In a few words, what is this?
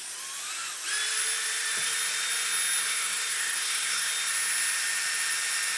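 drill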